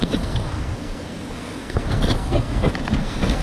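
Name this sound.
wind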